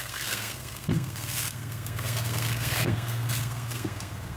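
Handling noise from a wireless microphone set and its receiver: a few short knocks and rustling clicks over a steady low hum that gets louder about a second in.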